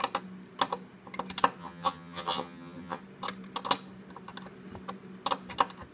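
Small, irregular metal clicks and taps, about two or three a second, as a thin half-inch wrench tightens the nut of a mandolin pickup's output jack against the metal tailpiece, with a pin through the jack holding it still.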